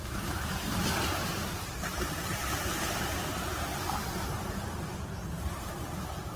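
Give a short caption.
Surf from waves breaking offshore.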